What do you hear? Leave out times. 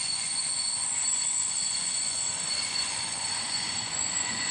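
Freight wagons, sliding-wall covered wagons, rolling past on the rails with wheel rumble and clatter.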